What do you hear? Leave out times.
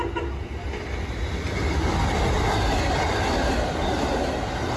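Long Island Rail Road diesel push-pull train of stainless bilevel coaches passing close by on the near track.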